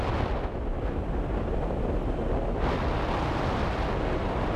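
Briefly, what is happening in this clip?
Wind rushing over a skydiver's camera microphone during the descent.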